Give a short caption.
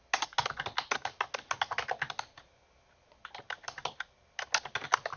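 Typing on a computer keyboard.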